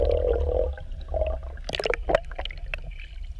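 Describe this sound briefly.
Water sound heard underwater through a GoPro camera's housing: a steady, muffled low rumble.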